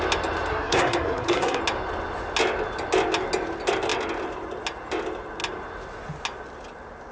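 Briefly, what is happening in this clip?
VIA Rail passenger train's stainless steel cars rushing past at speed, wheels clattering rhythmically on the track.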